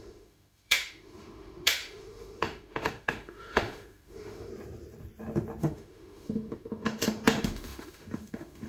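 Small screws being taken out by hand from the faceplate of a clock movement: scattered sharp clicks and taps, with light handling rustle in between. The loudest clicks come about 1 and 2 seconds in, and there is a quick cluster a little after halfway.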